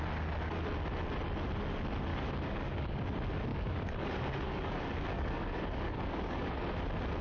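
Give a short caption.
Boeing 747-200F freighter's four jet engines running steadily, with a low hum underneath and a faint high whine. Wind buffets the microphone.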